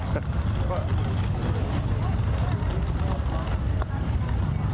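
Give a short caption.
Motorcycle engines running with a steady, loud low rumble, under indistinct crowd voices and a few light clicks.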